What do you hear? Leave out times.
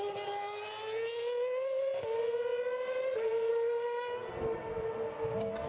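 Formula One cars' 2.4-litre V8 engines at high revs, the pitch climbing under acceleration and sliding down under braking several times over, with quick steps in pitch at the gear changes.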